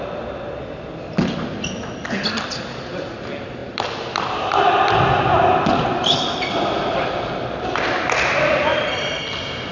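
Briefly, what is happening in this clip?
Table tennis rallies: a celluloid-type ball clicking off rubber-faced rackets and the table in quick sharp taps, several points' worth, with voices between the rallies.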